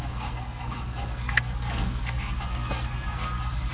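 Dogs panting in a vehicle cabin: quick, irregular breathy puffs over a steady low hum. A short thin whine comes near the end.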